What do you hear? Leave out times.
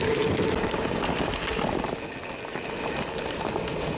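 Gravel bike tyres rolling over a loose gravel track, a steady crunching rattle with wind on the microphone and a steady hum running underneath.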